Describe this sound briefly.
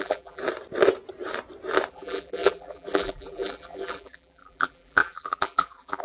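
Close-up mouth sounds of someone biting and chewing dry roasted chunks of nakumat: a dense run of brittle crunches, with short lulls between chunks.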